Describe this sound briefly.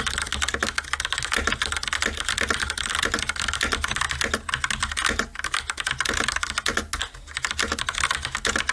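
Fast, continuous typing on a Rapoo V500 mechanical keyboard with Kailh Yellow linear switches, rapid keystroke clacks broken by a few brief pauses. The keystrokes sound uneven from key to key, which the reviewer puts down to the switches' inconsistent spring weighting.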